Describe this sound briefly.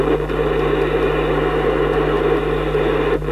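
Harrier CBX CB radio receiving static and interference noise through its speaker.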